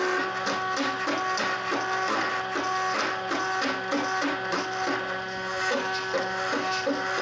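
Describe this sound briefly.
MakerBot Cupcake CNC 3D printer printing.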